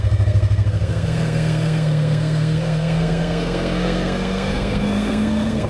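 Motorcycle engine running, heard from the rider's seat. At first it pulses heavily at a low pitch; from a little over half a second in it holds a steady note that climbs slowly as the bike picks up speed, then drops about five and a half seconds in, as at a gear change or easing off the throttle.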